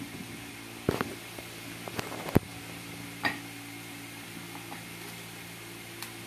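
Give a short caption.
Scattered metal clinks and knocks, about seven.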